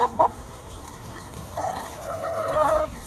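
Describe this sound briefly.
Domestic hens clucking and giving drawn-out calls, in three bouts.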